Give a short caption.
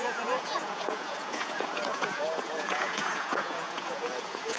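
Irregular sharp knocks of hard cricket balls at net practice, striking bats, the pitch and the netting a dozen or more times, over distant voices.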